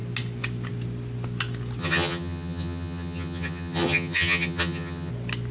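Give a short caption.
Utility knife blade cutting into dry, crumbly recycled soap: irregular crisp clicks and crackles as flakes break away.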